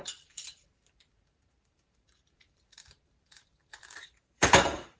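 RG-213 coax being stripped by hand: scattered short scraping and rustling noises of the cable jacket and braid being worked. There is a brief burst at the start, and the loudest scrape, about half a second long, comes near the end.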